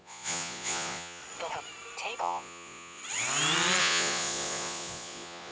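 DJI Mavic Pro quadcopter's propellers spinning up for a hand launch: a whirring whine that rises and falls twice briefly, then climbs loudly about two and a half seconds in as the drone lifts off and slowly drops in pitch.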